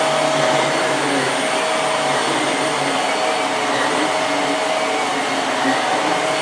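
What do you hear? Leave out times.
Hoover bagless upright vacuum cleaner running steadily, a whining motor with its brush roll spinning as it is pushed back and forth over a shag carpet.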